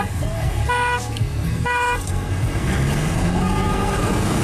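A car horn honks three short times about a second apart, over the low rumble of a GMC Canyon diesel pickup heard from inside its cab. After the honks the engine note climbs slowly as the truck speeds up.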